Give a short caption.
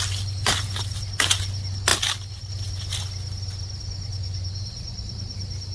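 Large knife blade chopping into a green black haw viburnum sapling.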